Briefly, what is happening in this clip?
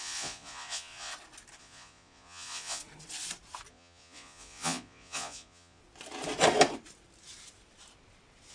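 Cardboard box and paper instruction manual being handled: rustling and scraping in uneven bursts, with scattered light knocks and clicks.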